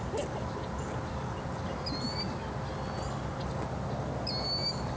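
Outdoor lakeside ambience: a steady low rumble with a few short, high bird chirps, the loudest about four and a half seconds in.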